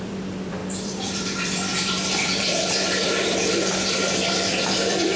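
Water running steadily, starting about a second in, with a faint steady high tone over it.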